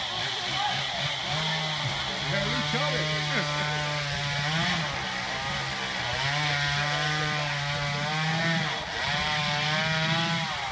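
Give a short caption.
Chainsaw running through a cut in a palm trunk, its engine pitch rising and falling as it bogs and revs.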